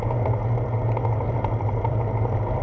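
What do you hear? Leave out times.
Steady wind buffeting and road rumble on a handlebar-mounted GoPro Hero 4's microphone as a bicycle rides along.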